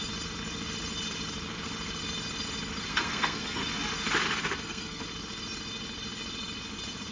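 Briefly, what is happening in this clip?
JCB 3DX Super backhoe loader's diesel engine running steadily as the backhoe works.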